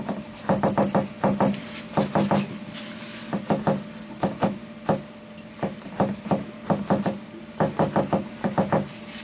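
A paintbrush dabbing acrylic paint onto a stretched canvas, each dab tapping the canvas: quick runs of two to five taps, repeated every second or so. A faint steady hum lies underneath.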